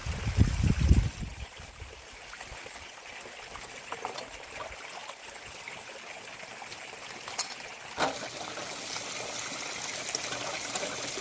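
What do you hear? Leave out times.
Shallow stream trickling steadily over stones, with scattered clinks and scrapes of metal pots and a tray being scrubbed by hand.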